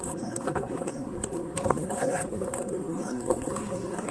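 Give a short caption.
Dog licking its paw: irregular wet clicking and smacking over a steady hum and hiss.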